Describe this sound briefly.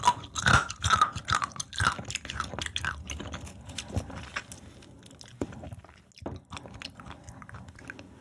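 Close-miked chewing and biting of raw seafood, the horn conch, sea squirt and scallop sashimi of an ASMR eating show.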